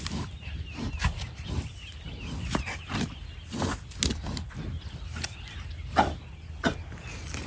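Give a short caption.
White rhinos feeding on dry hay: faint, irregular crunching, tearing and rustling, with a few sharper snaps.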